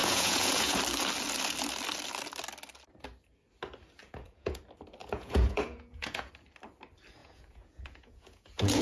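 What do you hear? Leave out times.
Hoover Breeze Evo upright vacuum running over a carpet, sucking up a mixed mess of confetti, sequins, beads and coins that rattle and crackle through it, its noise rising and falling with the forward and back passes.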